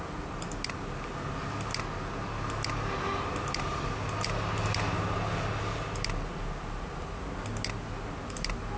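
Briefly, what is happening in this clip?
Computer mouse button clicking, about ten sharp single clicks at irregular intervals, over a steady low hum.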